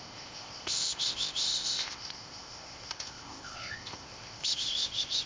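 Hungry stray calico cat meowing for food, short meows right at the start and a couple more about three to four seconds in. High-pitched insect buzzing comes in two loud bursts, about a second in and again about four and a half seconds in.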